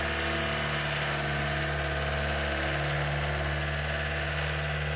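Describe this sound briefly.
John Deere skid steer's diesel engine running and revving as it works, scooping cob corn from the crib and carrying it up to the wagon.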